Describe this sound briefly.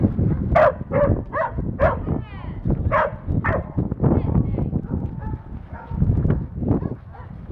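Dogs barking during play: high-pitched barks and yips in about five quick runs of two to five barks each, with short pauses between the runs.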